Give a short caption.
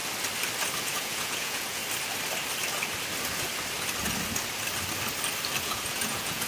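Heavy rain falling steadily on wet ground and puddles: an even hiss with many close drops ticking through it.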